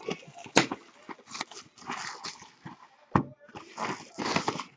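Foil card-pack wrappers crinkling and a cardboard hobby box being handled, with a couple of sharp clicks or taps among the rustling.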